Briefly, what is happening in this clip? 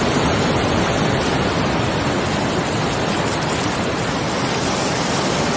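Sea waves.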